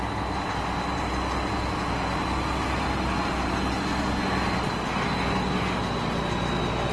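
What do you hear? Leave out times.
Heavy diesel truck engine running steadily.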